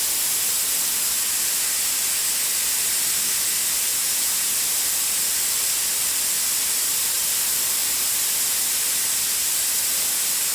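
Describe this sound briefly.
Gravity-feed airbrush spraying thinned ink.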